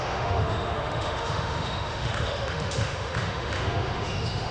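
Indoor volleyball rally sounds in a gym: sneakers squeaking on the court in short high chirps, with sharp ball strikes, the loudest about three seconds in. Players' voices murmur underneath.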